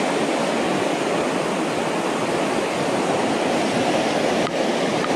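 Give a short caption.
River water rushing steadily.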